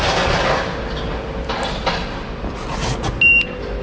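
Steady low rumble of a delivery step van, with footsteps and knocking as someone climbs aboard into the cargo area. About three and a half seconds in comes a single sharp metallic clank with a brief ring.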